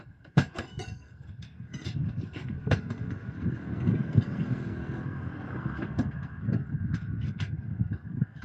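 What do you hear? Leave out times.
Steel tyre levers clinking and knocking against a truck wheel's steel rim as a tyre bead is levered, at irregular intervals, over an uneven low rumble.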